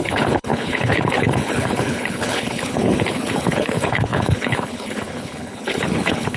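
Specialized Turbo Levo Gen 3 e-mountain bike riding down a dirt trail: tyres rolling on packed dirt with an irregular run of knocks and rattles from the bike over bumps. The sound cuts out for an instant about half a second in.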